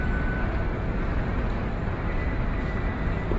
Qiyan Station, Taipei - On the platform
On the platform, Trains arrive at the station, Train leaving the station, Firecrackers, Fireworks sound, Clammy cloudy, Binaural recordings, Zoom H4n+ Soundman OKM II
10 February 2014, ~17:00